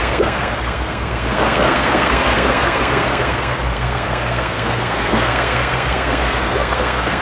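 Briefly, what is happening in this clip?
Small, shallow waves washing softly over a flat sandy beach as the tide comes in.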